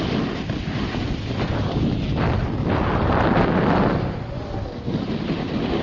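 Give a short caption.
Wind rushing over a GoPro Hero 7 Black's microphone while snowboarding downhill, mixed with the board scraping over packed, tracked snow.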